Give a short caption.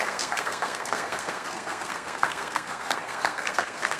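Audience applauding: a steady patter of many people clapping, faint.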